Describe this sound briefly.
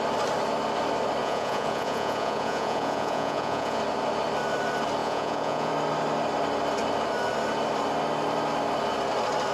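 Tractor engine running steadily under load, driving a Kobashi rotary tiller through grassy soil, with the rotary's gearbox and tines churning.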